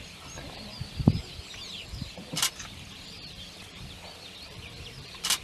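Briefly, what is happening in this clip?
Wild birds chirping and calling throughout, many short quick notes.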